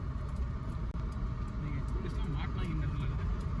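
Low, steady car rumble of engine and road noise heard from inside a car in traffic, with faint voices in the cabin.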